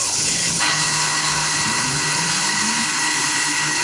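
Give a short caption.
Tormach PCNC 1100 CNC mill taking a roughing cut: a steady spindle and end-mill cutting whine with the hiss of flood coolant spraying over the part.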